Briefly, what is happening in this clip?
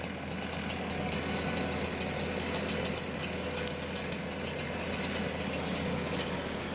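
Kubota compact track loader's engine running steadily.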